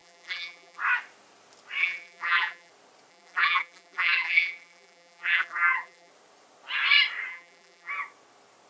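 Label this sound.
heron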